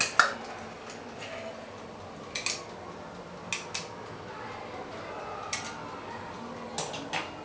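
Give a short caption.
Metal ice cream scoop clinking and scraping against a glass mixing bowl while portioning cake batter.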